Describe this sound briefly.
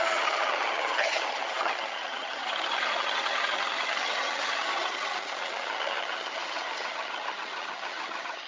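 Diesel engines of farm machinery, a telehandler and a tractor, running and working.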